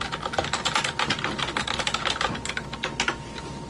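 Typing: an irregular run of light clicks, several a second, that stops about three and a half seconds in.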